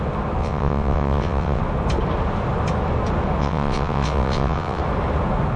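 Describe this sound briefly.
Steady tyre and road noise from under a moving 2003 Ford F-150.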